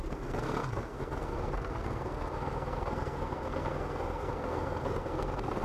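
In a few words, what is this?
motorcycle engine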